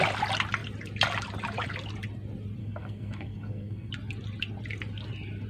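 Farmed groupers crowding at the surface of a floating net cage, splashing and slapping the water. The splashing is thickest in the first two seconds, then gives way to lighter drips and small splashes over a steady low hum.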